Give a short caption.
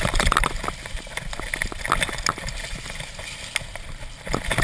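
Mountain bike ridden down a wet, snowy, muddy trail: tyres rolling through slush and mud, with frequent knocks and rattles from the bike over bumps.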